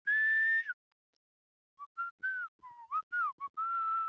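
A person whistling a short tune, faintly. One long held note comes first, then a quick run of short notes that bend up and down, ending on another long held note.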